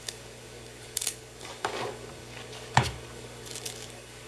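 Hands handling a coiled power-supply cable and its packaging: a few scattered clicks and short rustles, the sharpest about three seconds in, over a faint steady hum.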